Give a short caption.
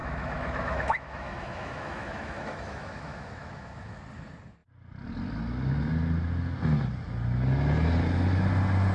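Diesel engines of heavy semi-truck tractor units driving past close by, in three separate clips: a truck approaching and getting louder.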